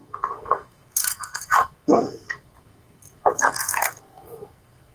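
Light clicks, scrapes and rustles of long metal tweezers probing moss and soil in a small plastic cup, with the cup handled. They come in two short clusters, about a second in and again past three seconds.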